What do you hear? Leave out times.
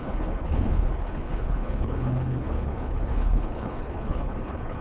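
Steady road and engine rumble of a 2008 Ford F-150 pickup cruising at about 40 mph, heard from inside the cab through a windshield dash cam.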